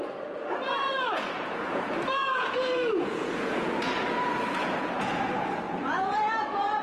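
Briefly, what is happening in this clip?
Youth ice hockey game heard from rinkside: a steady rink din with scattered knocks of sticks and puck.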